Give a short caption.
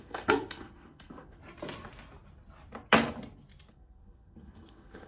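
Handling noise: a few sharp knocks and clicks.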